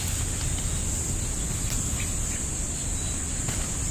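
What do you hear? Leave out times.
Insects buzzing steadily in a high, unbroken drone.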